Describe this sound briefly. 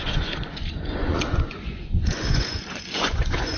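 Small spinning reel on an ice-fishing rod being cranked to wind in line with a fish on, a light mechanical rattle broken by irregular clicks and handling knocks.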